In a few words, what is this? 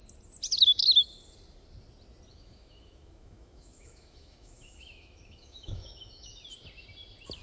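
bird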